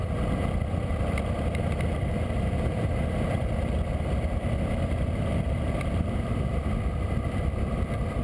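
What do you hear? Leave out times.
Harley-Davidson V-twin motorcycle engine running at a steady cruise, heard from a camera mounted on the moving bike, with wind and road noise throughout.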